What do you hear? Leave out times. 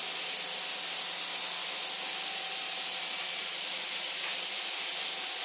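CNC vertical machining center running: a loud, steady hiss with a faint hum of several steady tones beneath it.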